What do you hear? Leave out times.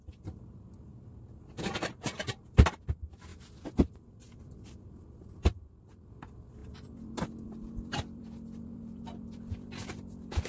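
Kitchen clatter: scattered knocks, clinks and scrapes of bowls and utensils being handled and set on a counter, over a steady low hum.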